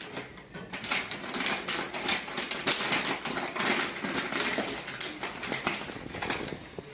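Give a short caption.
Tissue paper and gift-wrapping paper crinkling and rustling as it is handled and folded around two cats.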